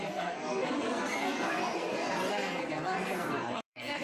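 A crowd of people chattering, many voices talking over one another at once. The sound drops out suddenly for a moment just before the end.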